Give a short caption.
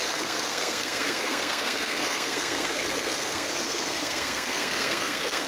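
Shallow river running over rocks in small rapids: a steady rushing of water with a few faint clicks.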